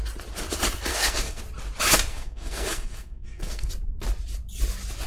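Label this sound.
cardboard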